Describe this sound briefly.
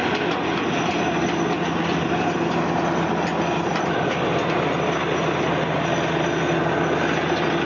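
Truck-mounted borewell drilling rig running while drilling a tubewell.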